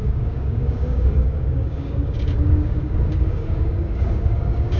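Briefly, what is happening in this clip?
MTR Kwun Tong Line M-Train traction motors whining with a steadily rising pitch as the train pulls out and speeds up, over the loud low rumble of the car running on the track.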